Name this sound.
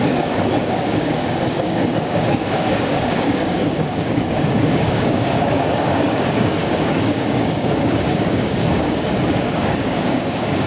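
freight train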